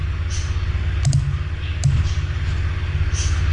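Two sharp computer mouse clicks, a little under a second apart, over a low steady hum.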